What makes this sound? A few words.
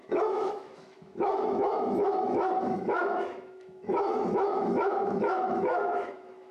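dog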